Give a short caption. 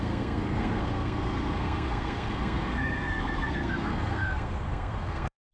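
Bajaj Pulsar motorcycle's single-cylinder engine running at a steady road speed under heavy wind rush.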